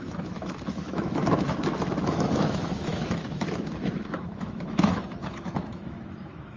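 Plastic toy ride-on jeep rattling and bumping as it careers down a grassy slope, with a sharp thump a little over four and a half seconds in as it crashes and the child tumbles out. A short cry near the end.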